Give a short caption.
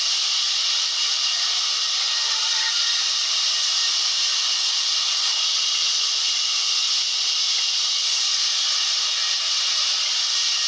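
Sawmill band saw running and cutting through a thick timber plank as workers feed it past the blade: a loud, steady hissing rush.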